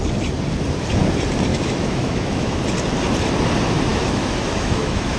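Ocean surf breaking and washing up the sand, a steady rush that swells about a second in, with wind buffeting the microphone.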